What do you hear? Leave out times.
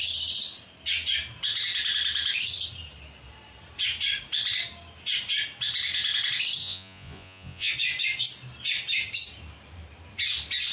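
Five-month-old long-tailed shrike (cendet) singing in loud phrases of rapid notes, one after another with short pauses between them.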